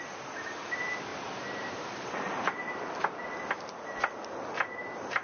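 Knife chopping green onions on a wooden cutting board: a run of sharp taps about two a second begins about halfway in, over a steady hiss.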